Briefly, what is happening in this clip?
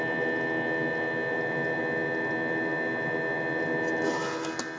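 Jet airliner cabin drone in flight: a steady rush of engine and air noise with several steady humming tones.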